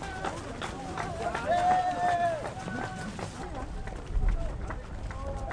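Runners' voices calling out, with one long drawn-out call about one and a half seconds in, over footsteps of runners on the road.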